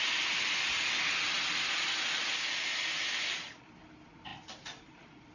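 Dyson Airwrap hair styler blowing air through its curling barrel: a steady rushing hiss with a faint high whine, cutting off suddenly about three and a half seconds in. A few faint handling clicks follow.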